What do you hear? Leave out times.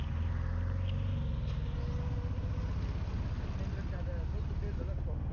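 Small tuk tuk engine running as the three-wheeler drives along, a low steady drone whose note shifts a few times as it changes speed.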